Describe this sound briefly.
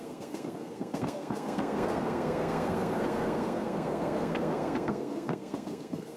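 Passenger train running along the track, with a steady rumble and the clickety-clack of its wheels over the rail joints.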